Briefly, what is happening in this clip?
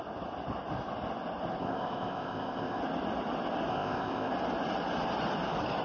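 R68A subway train approaching on the express track, its rumble growing steadily louder as it nears.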